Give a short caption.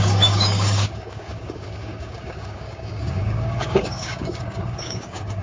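A Komatsu D53P bulldozer's diesel engine runs at a steady speed while its steel tracks squeal and clank over crushed-rock fill.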